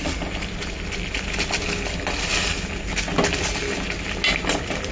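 Water boiling in a small stainless-steel pot while a metal spoon stirs the leaves in it, with a few sharp clinks of the spoon against the pot; the loudest clink comes near the end.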